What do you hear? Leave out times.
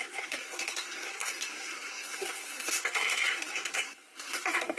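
Work noises from fitting a shower tray.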